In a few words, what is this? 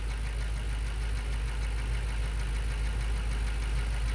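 car engine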